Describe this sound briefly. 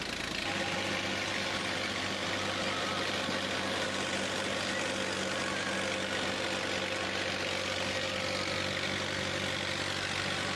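Massey Ferguson 240 tractor's three-cylinder diesel engine running steadily under load as it drives a clay brick-making machine off its raised rear wheel, mixed with the machine's working noise.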